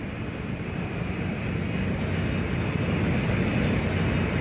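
Engines of a four-engine turboprop transport aircraft running, a steady drone that grows slightly louder.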